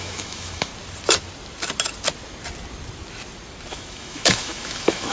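Steel harvesting blade jabbing and cutting at the stalk of an oil palm fruit bunch: a series of sharp, irregular knocks, the loudest about three-quarters of the way through. The bunch is wedged between the fronds, so it takes repeated strikes to free it.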